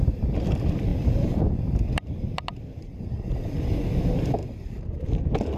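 Wind rushing over a helmet camera's microphone and mountain bike tyres rolling over a dirt trail at speed, with a few sharp clicks from the bike rattling over bumps.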